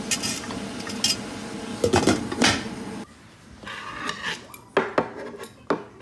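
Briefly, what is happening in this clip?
Frozen dumplings being set into a stainless-steel steamer basket in a pot.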